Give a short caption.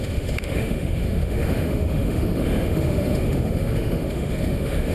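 Wind buffeting the microphone of a camera riding on a cyclocross bike, over the low rumble and rattle of the bike running fast on grass and dirt, with scattered sharp clicks.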